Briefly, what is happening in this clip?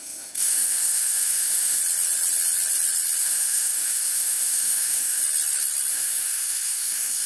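Modified 7-speed threaded bicycle freewheel clicking in a fast, loud buzz as the rear wheel coasts, its pawls snapping over the ratchet teeth: the loud 'cricket' freewheel sound, made by a repositioned wire ring spring on the pawls.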